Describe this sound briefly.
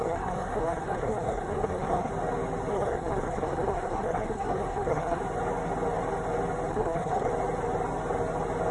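Indesit front-loading washing machine on its spin cycle: a steady whirring of the spinning drum with a few held whining tones, the speed unchanging throughout.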